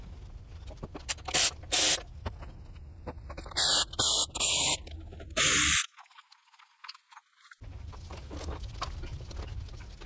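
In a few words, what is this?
hiss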